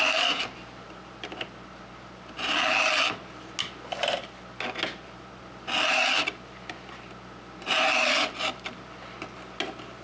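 Stihl 2-in-1 chain sharpener, a round file and a flat file in one guide, rasping across the cutting teeth of a chainsaw chain to sharpen them. Four strong strokes, each about a second long and a couple of seconds apart, with a few faint short scrapes between.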